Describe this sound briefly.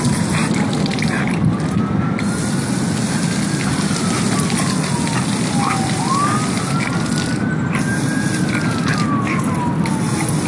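A faint siren wailing.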